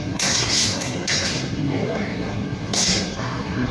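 Steel longswords clashing in sparring: sharp metallic strikes, a quick run of them near the start, another about a second and a quarter in, and one more about three seconds in.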